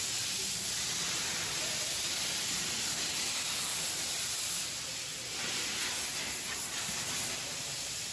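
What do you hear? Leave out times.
Car wash equipment hissing steadily and loudly.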